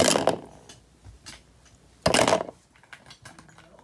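Two short, loud clatters about two seconds apart as a black plastic toolbox is handled, with faint small ticks between them.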